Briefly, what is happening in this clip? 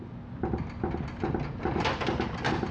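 Ratchet wrench clicking rapidly as the 10 mm bolt holding a TH350 transmission's speedometer housing is backed out.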